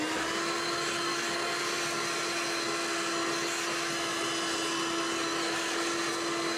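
Small vacuum cleaner switched on, its motor whine rising quickly to a steady pitch, then running steadily as it sucks plastic shavings off a cutting mat.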